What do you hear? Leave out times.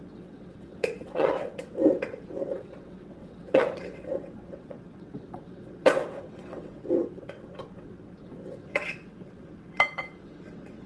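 A utensil scraping and knocking against a rice cooker's inner pot as cooked rice is scooped out into a bowl, in irregular strokes and clinks. A faint steady low hum runs underneath.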